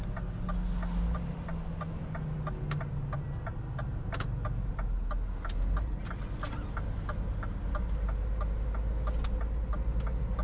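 Scania S450 truck's 13-litre straight-six diesel running at low revs, heard from inside the cab. A regular light ticking, about two a second, sits over the engine.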